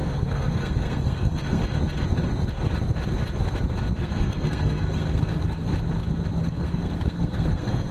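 Tyre, road and wind noise close behind the right front wheel of a 1989 Toyota pickup driving in four-wheel drive, with a steady low drone that steps up slightly in pitch about halfway through. This is the front axle noise that appears in 4WD.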